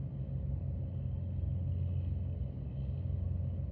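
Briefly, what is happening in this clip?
Diesel engines of squid-fishing boats heading out to sea, a steady low rumble.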